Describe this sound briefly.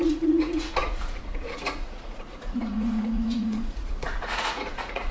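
A person humming a few long, steady notes while hands work wires in a metal amplifier chassis, with small clicks and rustles of handling.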